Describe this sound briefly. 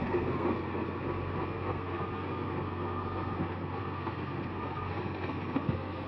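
Fiat 480S tractor's diesel engine running steadily under load as it drives a 48-blade rotavator through the soil, growing a little fainter as the tractor pulls away.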